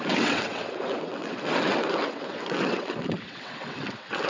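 Wind on the microphone and choppy water splashing around a small boat, with about four louder surges of splash and gust.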